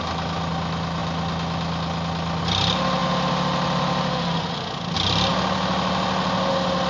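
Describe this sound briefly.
Sonalika DI 35 tractor's diesel engine running steadily, its speed and loudness stepping up and down several times.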